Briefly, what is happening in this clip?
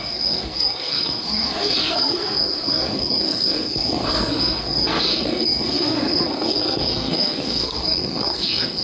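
A steady, high-pitched, pulsing insect trill runs throughout, over faint rustling and soft clicks.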